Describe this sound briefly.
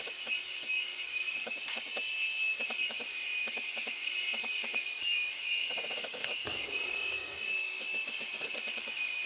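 Phoenix three-channel mini RC helicopter's small electric motors and rotors whining steadily in flight, a high-pitched whine whose pitch wavers slightly up and down as the throttle shifts.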